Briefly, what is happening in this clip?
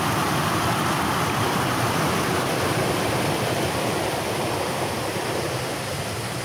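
Spring water of the Bosna river rushing over a low stepped weir, a steady rushing sound.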